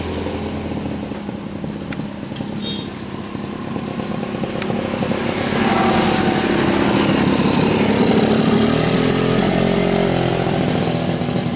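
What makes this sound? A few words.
road traffic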